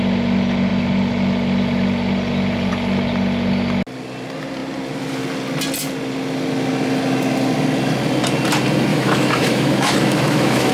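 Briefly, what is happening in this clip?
Komatsu mini excavator's diesel engine running while the bucket digs into soil, roots and stones, with scattered knocks and scrapes. The engine note changes abruptly a few times.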